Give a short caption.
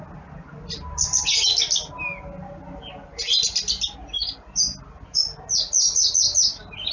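Branjangan apung (titimplik), a small ground-dwelling field songbird, singing in bursts of rapid, high chirps and trills. The phrases vary and are separated by short pauses.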